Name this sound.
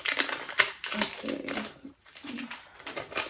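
plastic bag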